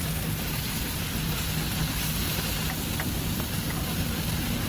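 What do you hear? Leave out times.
Pieces of spotted dove frying and sizzling in spice paste in a small pot on a portable gas stove, stirred and scraped with a wooden spatula, over a steady low rumble.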